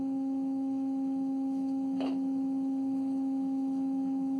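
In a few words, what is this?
tone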